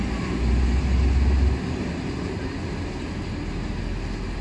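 ED2T electric train pulling away along the track with a low rumble. It is loudest for the first couple of seconds, then eases to a steadier, quieter rumble as the train moves off.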